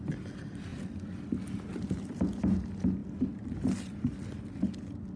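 Hands handling a large shrink-wrapped cardboard box: a quick run of about a dozen light knocks and taps over a few seconds, the loudest about halfway through, over a low steady hum.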